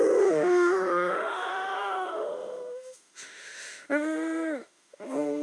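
A person's voice imitating dinosaur roars: one long roar of about three seconds, then two short ones about a second apart.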